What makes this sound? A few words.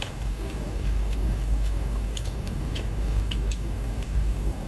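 rooster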